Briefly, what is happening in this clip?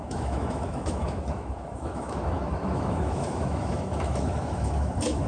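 Engine and road noise inside a moving vehicle's cabin: a steady low rumble as it drives.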